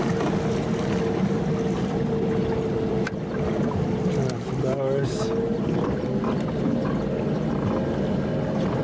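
Electric speedboat under way: water rushing along the hull and wind, with a steady whine from the electric drive. About halfway through, the whine wavers and shifts slightly in pitch as the throttle is eased back from about 2000 rpm to a slower canal speed.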